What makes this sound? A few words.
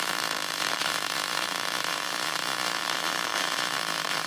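welder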